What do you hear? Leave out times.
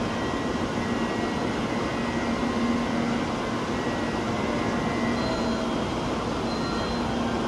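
Tokaido Shinkansen train standing at the platform, its onboard equipment running with a steady low hum under a constant wash of station noise.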